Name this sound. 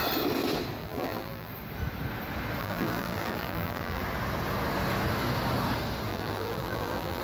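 passenger train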